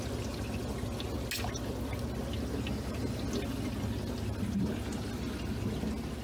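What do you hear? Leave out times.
Aquarium water trickling and splashing steadily over a low hum from the tank's filter pump.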